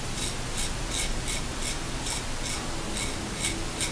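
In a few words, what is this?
safety razor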